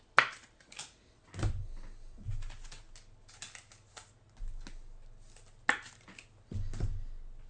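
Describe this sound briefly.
Trading cards being handled on a table: several dull thumps and a few sharp clicks as cards are sorted and set down.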